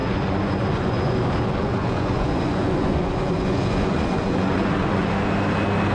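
Helicopter engine and main rotor running steadily at close range, heard from on board: a low rotor beat with a thin, high, steady turbine whine above it, over a rush of rotor wash.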